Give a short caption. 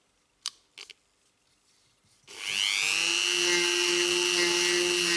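Clicks and light rubbing as a rotary tool with a felt polishing bob is set into the throat of a 1911 .45 barrel.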